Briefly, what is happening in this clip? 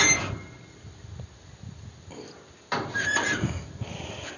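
Intermittent high squeaks and squeals with knocks and clatter from a hand-hauled wooden ferry platform being pulled across the river by its steel cable and chain: the cable pulley and chain squeak while the wooden deck knocks against the boardwalk.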